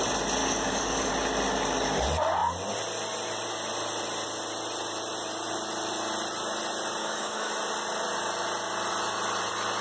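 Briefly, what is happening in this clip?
Wood-Mizer portable sawmill's engine running steadily.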